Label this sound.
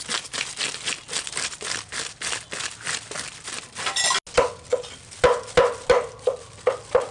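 fish scaler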